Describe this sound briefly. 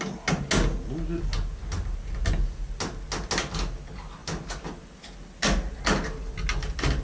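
Hand tools and screws clicking and knocking against the sheet metal of a dryer's control panel, with bumping and rubbing from handling, as the control board's screw is driven back in. The noise comes in two busy stretches with a quieter pause between, and ends in a quick run of ratchet clicks from a socket wrench.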